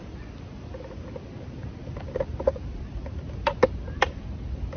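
Plastic back cover being pressed onto a 2006 Nissan Altima side-view mirror housing: several sharp plastic clicks as its clips snap into place, between about two and four seconds in.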